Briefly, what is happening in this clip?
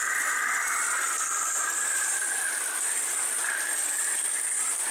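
Heavy rain pouring down, with runoff streaming off a roof edge and splashing onto the ground.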